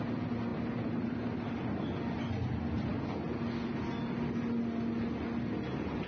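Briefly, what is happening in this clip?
Heavy diesel machinery running steadily inside a rock tunnel during mucking. A constant, dense engine drone with a low humming tone that comes and goes.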